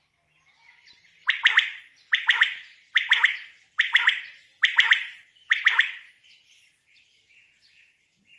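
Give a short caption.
Quail (batair) calling.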